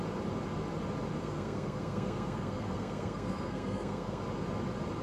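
Steady engine and running hum heard from inside the cabin of a Ford shuttle bus, an even drone with no sudden changes.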